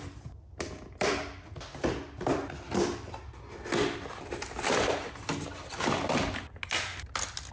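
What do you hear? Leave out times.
Doll-box packaging being opened by hand: scissors snipping the plastic window and cardboard, with cardboard tearing and plastic crinkling.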